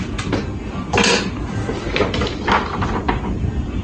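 Small objects being handled on a table, with a few light knocks and the rustle of a sheet of paper being picked up.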